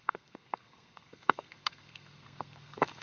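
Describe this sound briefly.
Thin plastic water bottle crinkling and crackling as it is squeezed by hand to force spring water through an inline squeeze water filter into a bottle below.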